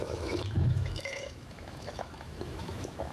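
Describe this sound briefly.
Wet eating sounds from a bowl of bulgogi hotpot: broth being sipped and slurped in short irregular bursts, with a few small clicks.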